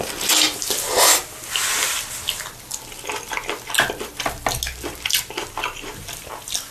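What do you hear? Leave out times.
Biting into and chewing sauce-dipped corn on the cob, with wet mouth sounds and crisp kernel crunches.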